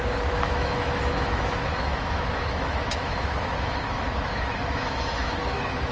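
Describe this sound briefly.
Freight train passing: its lead diesel locomotives' engine rumble fades as they pull away, and the hopper cars roll by behind them.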